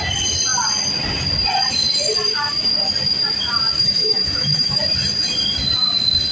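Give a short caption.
New York City subway train running.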